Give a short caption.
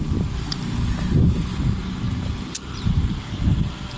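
A car engine running close by over a steady low rumble of road traffic.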